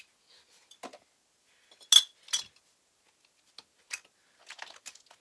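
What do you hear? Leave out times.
Empty makeup and skincare containers being handled and set down one after another while they are sorted: scattered clicks, clunks and light rattles.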